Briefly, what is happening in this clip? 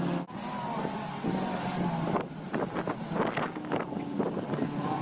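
Several banger racing cars' engines running and revving together, with rising and falling engine notes.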